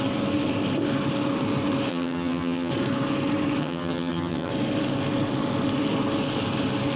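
Chicken pieces in masala sauce sizzling in a pan on the stove: a steady hiss over a constant low hum, with one small tick about half a second in.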